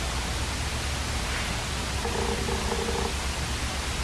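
A low, steady rumble, with a faint, brief tone a little past the middle.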